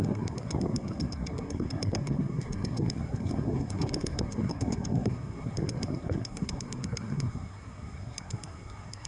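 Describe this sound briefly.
An electric Tesla Model 3 Performance driving on a snow-packed track: tyre and snow noise with wind buffeting the roof-mounted microphone, full of irregular knocks and clicks.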